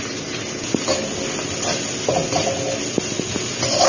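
Sliced onions, garlic and green chilli sizzling in hot oil in a wok, being stir-fried with a metal spatula. The sizzle grows stronger about half a second in, and the spatula clicks and scrapes against the pan a few times.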